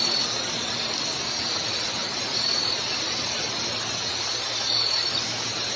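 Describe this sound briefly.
Insects chirping in a steady high trill, with short runs of quicker chirps now and then, over a faint background hiss.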